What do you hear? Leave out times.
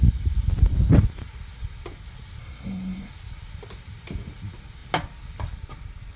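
Prawn curry sizzling in a frying pan as chilli powder is stirred in with a spatula.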